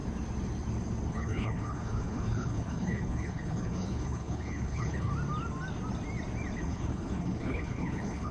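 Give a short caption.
Outdoor wildlife ambience.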